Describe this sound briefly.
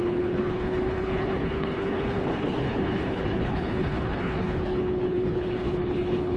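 Motorcycle engine running at a fairly steady pitch that drifts slowly up and down, over a loud constant noise.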